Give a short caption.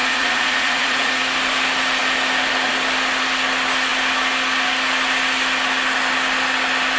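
Electric heat gun switched on.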